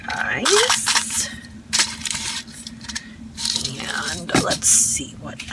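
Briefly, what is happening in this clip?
Crafting handling sounds on a desk: paper rustling and scraping, with sharp clicks and clinks of small metal fasteners in a plastic tub and of stacked metal tins, in irregular bursts.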